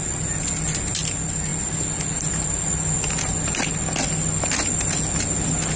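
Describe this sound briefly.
A vehicle engine idling steadily under a constant high whine, with scattered sharp clicks and crinkles as plastic-wrapped packages are handled and opened.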